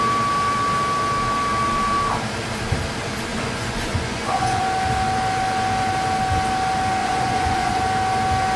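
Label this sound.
stepper motor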